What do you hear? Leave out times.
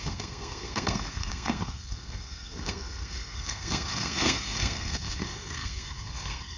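Scattered handling noises: cloth and plastic rustling as things are moved about on a tarp, with a few short sharp clicks and taps.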